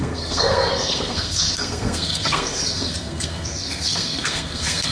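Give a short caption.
Small birds chirping again and again, short high calls, some falling in pitch, over a steady low hum.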